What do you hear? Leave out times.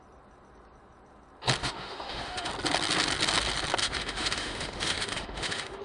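Steady road noise inside a moving car.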